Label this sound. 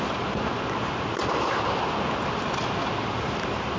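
tennis ball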